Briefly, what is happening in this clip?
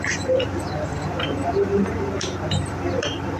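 Wooden rolling pin rolling out samosa dough on a marble countertop: irregular light clicks and taps as it rolls and shifts, with three dull thumps as it is set down or knocks the slab.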